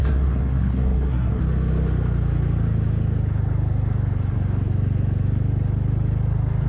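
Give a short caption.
Motorcycle engine running steadily at low speed while the bike rides over a rough, broken road.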